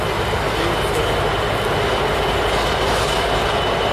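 Steady engine rumble that slowly grows louder.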